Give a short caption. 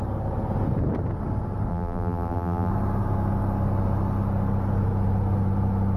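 Steady drone of a light single-engine piston aircraft's engine and propeller, heard inside the cabin.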